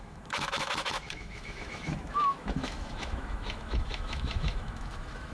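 AK-style airsoft rifle firing a short rapid burst of about six shots, a little over half a second in, followed by a few dull low thumps.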